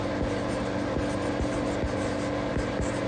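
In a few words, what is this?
stylus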